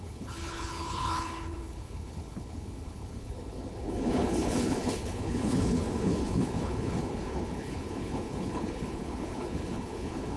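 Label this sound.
train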